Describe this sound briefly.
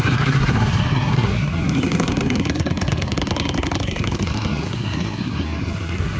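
A line of motorcycles riding past one after another, touring bikes and sport bikes among them, their engines running and revving as each pulls away.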